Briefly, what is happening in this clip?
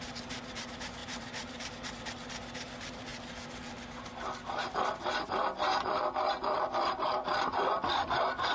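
Hand-cleaning a corroded 2-inch quad videotape reel. Light brush strokes come first.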